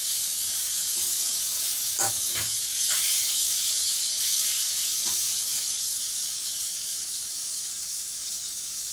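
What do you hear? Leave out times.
Chopped tomatoes sizzling in hot oil and fried masala in a metal kadai.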